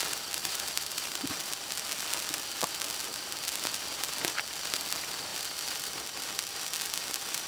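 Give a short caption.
A 36-inch gold wire sparkler burning with a steady hiss and scattered small crackles.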